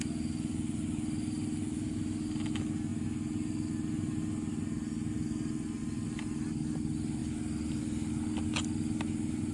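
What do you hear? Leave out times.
A steady low mechanical hum like a small engine running.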